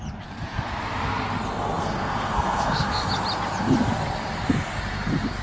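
Aerosol can of Krylon Kamar varnish spraying a first coat, a steady hiss that starts about half a second in.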